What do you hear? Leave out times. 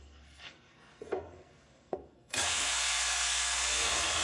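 GANNOMAT DB21 multi-spindle dowel boring machine end boring a cabinet panel.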